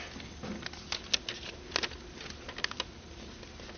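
Scattered sharp clicks and light knocks with faint rustling, over a steady low hum.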